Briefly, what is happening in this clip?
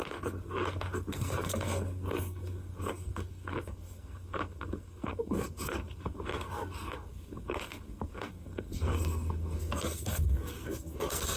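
Mouthfuls of raw cornstarch being chewed with dense, irregular crunching, mixed with a plastic spoon scraping and digging into a tub of the powder.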